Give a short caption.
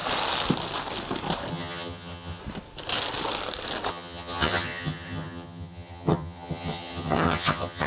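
Plastic packaging bag crinkling and rustling as it is handled and pulled open.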